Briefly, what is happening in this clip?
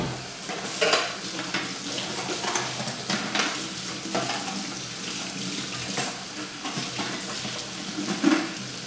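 Kitchen faucet running into a stainless steel sink as a metal toy train boxcar is rinsed under it, with clinks and knocks of the car against the sink and faucet.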